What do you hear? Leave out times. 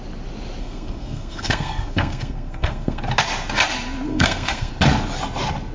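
Makita DHS901Z cordless circular saw being handled.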